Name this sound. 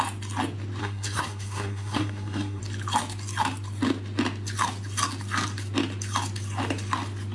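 ice chewing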